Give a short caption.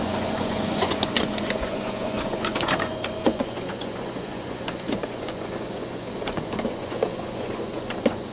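Printer printing: a steady whine with a run of clicks and clatters from the paper feed and print mechanism.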